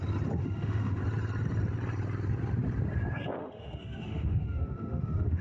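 Motorcycle engine running as the bike rides along a dirt track, with a rough rush of wind on the microphone. The engine eases off briefly a little past halfway, then picks up again.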